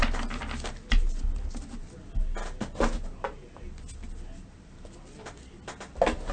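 Trading cards and packs being handled on a tabletop: several knocks and thumps as things are set down, with light rustling in between.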